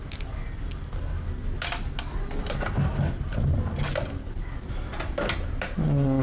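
Scattered light clicks and taps, a dozen or so at irregular intervals: test leads, crocodile clips and wires being handled against the opened plastic housing of a mixer grinder while it is hooked up for a series-lamp test.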